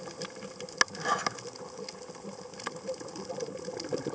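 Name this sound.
water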